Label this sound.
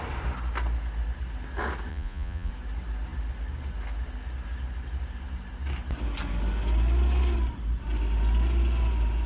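vehicle engine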